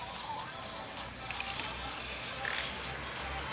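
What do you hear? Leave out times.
Insects chirring steadily in a high, fine-pulsed buzz.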